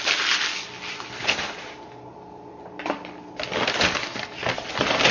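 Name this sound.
paper bag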